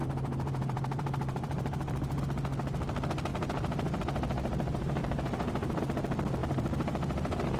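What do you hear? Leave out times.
Helicopter engine and rotor heard from inside the cabin in flight: a loud, steady drone with a strong low hum.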